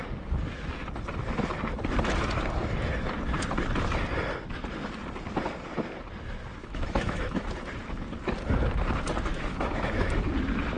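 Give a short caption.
Mountain bike ridden fast down a rough dirt bike-park trail: tyre noise and a constant clatter of the bike rattling over bumps, with many sharp knocks, and wind rumbling on the microphone.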